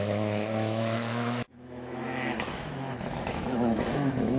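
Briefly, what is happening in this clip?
Rally cars' engines revving hard through the gears as they pass, the pitch dropping and climbing again with each lift and acceleration.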